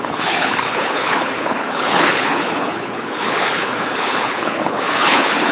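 Ice-hockey goalie skates scraping the ice in repeated swishes, one every second or two, as the goaltender shuffles and T-pushes across the crease.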